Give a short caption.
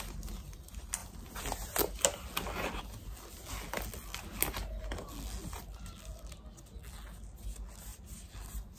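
Latex glove being pulled on and stretched over the hand.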